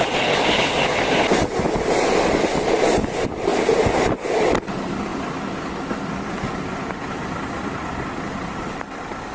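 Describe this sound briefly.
Diesel railcar heard from inside the car. First its engine hums steadily.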